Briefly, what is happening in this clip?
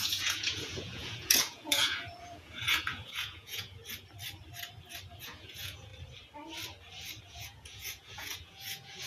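Scissors cutting through several layers of folded fabric.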